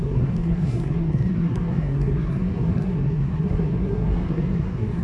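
A car driving at steady speed, heard from inside the cabin: a steady low engine and road rumble.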